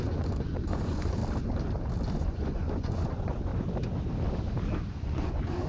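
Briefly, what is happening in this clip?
Heavy wind buffeting the camera microphone, with water rushing along the hull of a heeled sailboat under way.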